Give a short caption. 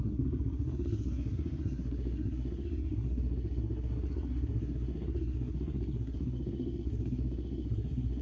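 A quad bike's engine idling steadily.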